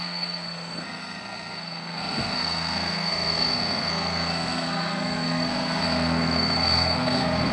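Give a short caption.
McCormick ZTX 260 tractor's engine running steadily under load as it pulls a five-furrow Kuhn Vari-Master plough through the soil.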